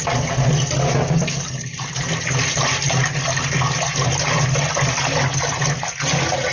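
Tap water running steadily into a stainless steel pot of red lentils in a steel sink, splashing as a hand swishes the lentils to wash them.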